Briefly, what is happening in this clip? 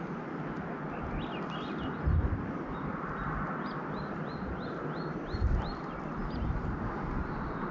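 Outdoor ambience.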